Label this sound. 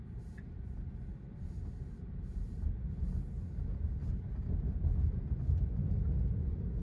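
car interior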